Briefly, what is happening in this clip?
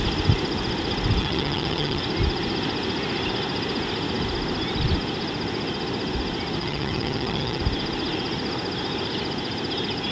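Outdoor bush ambience picked up by an open microphone: a steady hiss with a continuous high pulsing whine, faint bird chirps, and occasional low thumps of wind buffeting the microphone.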